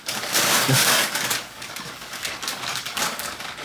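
Tissue paper and a paper gift bag rustling and crinkling as a present is pulled out, loudest in the first second and a half, then fainter crinkles, with a brief low hum about a second in.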